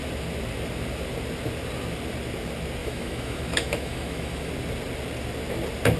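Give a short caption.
A V-belt being shifted by hand on the Shopsmith's aluminium step pulleys to change speed range, giving a few sharp clicks and knocks.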